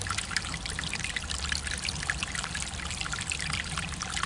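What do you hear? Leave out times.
Running water splashing steadily, with a fine spatter of droplets over a low rumble underneath.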